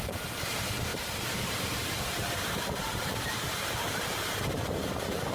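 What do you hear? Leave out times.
Loud, steady rushing hiss of air blasting up through the floor vents of Luigi's Flying Tires, the air-cushion bumper ride that floats the tyre cars, with a low blower hum underneath.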